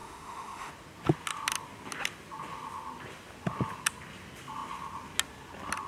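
Scattered sharp clicks, a few of them with a low thump, over a short buzzing chirp that repeats about once a second.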